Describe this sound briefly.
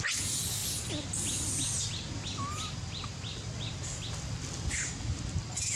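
Long-tailed macaques squealing and screeching in short high-pitched calls, with birds chirping.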